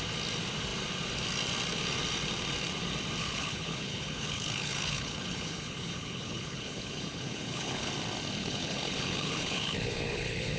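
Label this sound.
motorcycle engine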